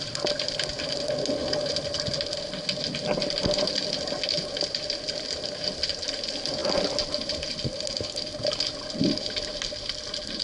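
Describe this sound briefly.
Underwater sound of a rough sea picked up by a diving camera.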